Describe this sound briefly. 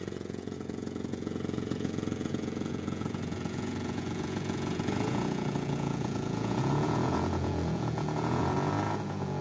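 1980 Evinrude 15 hp two-cylinder two-stroke outboard running shortly after a cold start. It starts at a steady idle.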